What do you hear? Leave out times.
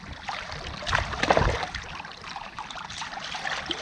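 Water trickling and lapping around a kayak hull.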